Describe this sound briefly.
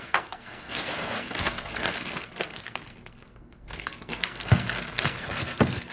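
A thin plastic bread bag crinkling and rustling as it is handled, in repeated bursts with short pauses, with a few sharp clicks mixed in.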